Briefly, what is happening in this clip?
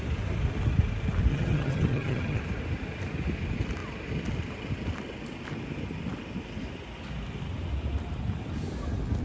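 City street traffic.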